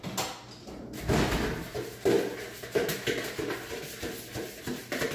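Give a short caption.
Kitchen clatter.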